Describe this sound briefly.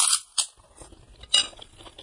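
Close-up eating sounds: a mouthful of noodles being chewed.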